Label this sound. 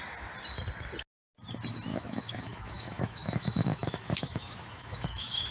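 wood fire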